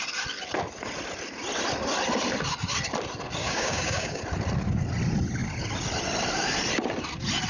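Radio-controlled monster truck driving and jumping on a dirt track: its drivetrain whirring and tyres scrabbling over loose dirt. A knock comes about half a second in as it lands from a jump, and a few more knocks follow as it bounces along.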